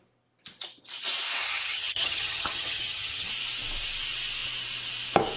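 Instant Pot Duo Plus 60's steam release valve turned to venting for a quick pressure release: a click or two, then, about half a second in, a loud steady hiss of steam escaping. A sharp click sounds near the end.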